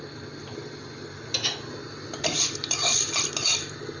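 A metal spoon scraping and clinking against a stainless steel pot, stirring şehriye vermicelli fried in oil. A first scrape comes about one and a half seconds in, then a busy run of scrapes and knocks in the second half.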